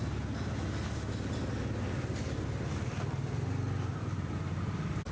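Street traffic ambience dominated by a vehicle engine running steadily close by, a low rumble, with a brief drop near the end.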